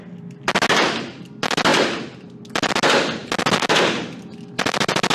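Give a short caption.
Heckler & Koch MP7 firing in full auto.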